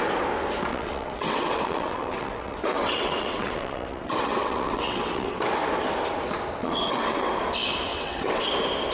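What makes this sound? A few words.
tennis ball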